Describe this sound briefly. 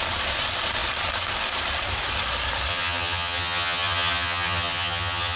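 Shrimp sizzling and frying in a cast-iron kazan over hot charcoal as soy sauce is poured in: a steady hiss with faint crackles.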